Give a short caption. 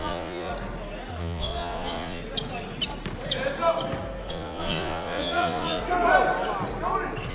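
Basketballs bouncing on a hardwood gym floor during a pickup game, in a reverberant hall, with players' voices calling out over the play.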